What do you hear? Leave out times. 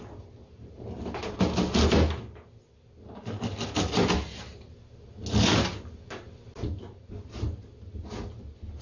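Kitchen knife chopping on a plastic cutting board: a run of irregular knocks as the blade cuts through enoki mushrooms, bean sprouts and squid and strikes the board.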